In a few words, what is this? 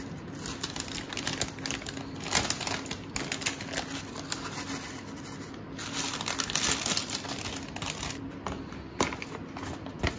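plastic bag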